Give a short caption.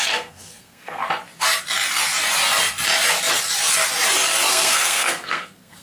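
A sheet of paper being torn apart by hand.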